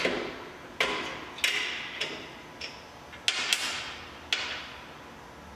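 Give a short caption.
Metal clicks and short scrapes as a rifle action is handled and fitted onto a stainless barrel clamped in a barrel vise.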